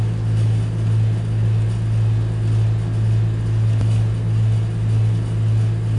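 Steady low electrical hum with a slow, regular waver in level, from the refrigeration compressor running under the steel cold plate of an ice cream roll machine.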